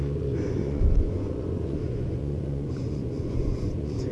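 Steady low rumble of road traffic on the bridge overhead, with a brief low thump about a second in.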